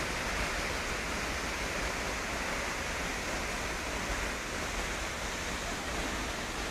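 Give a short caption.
Athirappally waterfall's water pouring down: a loud, steady, even rush of falling water.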